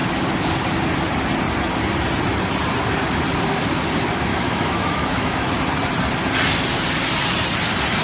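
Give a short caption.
Rotogravure printing and slitting machine running: a steady, loud mechanical din of rollers and drives with a thin steady high whine.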